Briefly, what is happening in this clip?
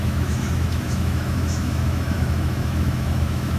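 A tour boat's engine running steadily, a deep hum of steady low tones, with the rush of water along the hull.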